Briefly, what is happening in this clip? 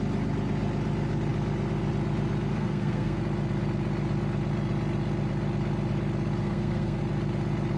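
A 2007 Dodge Ram 2500's 5.9-litre Cummins inline-six turbo diesel idles steadily in deep cold, warming up after a cold start, with its exhaust leaving through 7-inch stacks.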